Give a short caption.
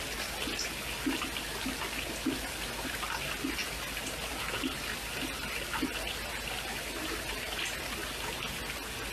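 Rain falling steadily, an even hiss with individual drops plinking louder at irregular moments.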